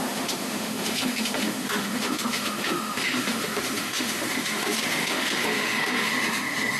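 DogTread dog treadmill running, with a small dog's claws clicking irregularly on the moving belt.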